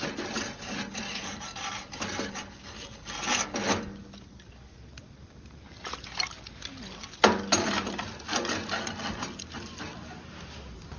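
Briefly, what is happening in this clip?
Scattered knocks, scrapes and clinks of sheet steel as the ash box is slid out of a rocket stove's pellet burner and handled.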